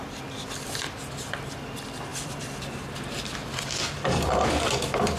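Folded leather holster blank being handled and pressed into the steel jaws of a bench vise: a couple of light clicks, then a louder burst of rubbing and scraping about three and a half seconds in.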